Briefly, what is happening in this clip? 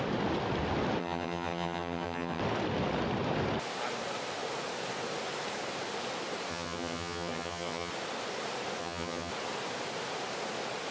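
Fast water of a rocky trout stream rushing over stones in a steady, even roar of noise.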